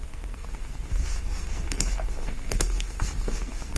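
A few scattered light clicks from someone working a computer, over a steady low hum.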